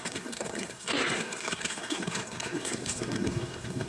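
Hoofbeats of several horses galloping over dry, dusty ground, an irregular patter of knocks, with one short louder rush of noise about a second in.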